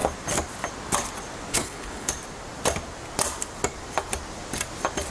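A tool striking wood again and again: sharp, irregular knocks, two or three a second.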